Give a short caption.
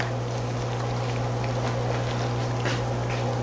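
Aquarium water trickling and splashing steadily over the low, even hum of a water pump.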